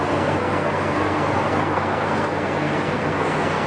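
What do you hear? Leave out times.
Kiesel KMC 600 demolition excavator's Isuzu six-cylinder diesel running steadily under working load, its hydraulics driving the long boom, with a few faint knocks.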